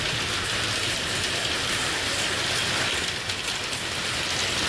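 Heavy rain and strong wind of a severe storm: a loud, steady rush with a low rumble underneath.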